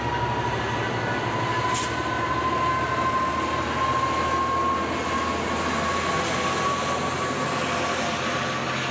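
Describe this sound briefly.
Metrolink commuter train passing, its bell dinging rapidly.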